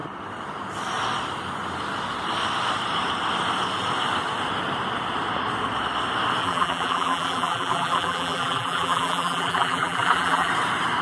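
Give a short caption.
Trolley-wire de-icing truck running as it creeps along under the overhead wires with its trolley poles up: a steady, even mix of engine and machinery noise with a hiss.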